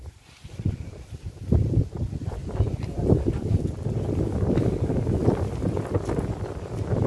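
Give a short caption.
Wind buffeting the phone's microphone in uneven gusts, a low rumbling rush that is strongest through the first two-thirds and eases off later.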